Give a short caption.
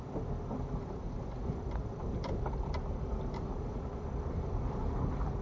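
A car rolling slowly over an unpaved gravel yard, heard from inside the cabin.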